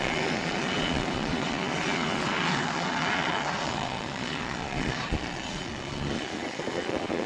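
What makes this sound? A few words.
jet engine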